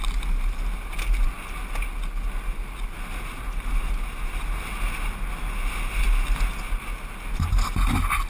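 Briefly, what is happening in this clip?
Mountain bike descending a dirt downhill trail.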